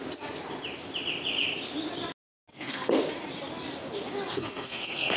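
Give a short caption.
Steady high-pitched chorus of insects.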